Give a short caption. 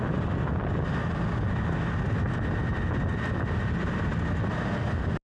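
A motor vehicle's engine running steadily, broken into three stretches by two abrupt cuts.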